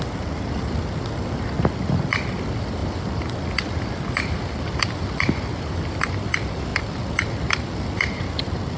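A lit firework crackling: sharp, separate pops at an uneven pace, about twenty of them, with faint quiet between.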